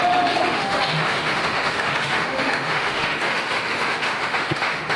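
A congregation applauding, many hands clapping steadily.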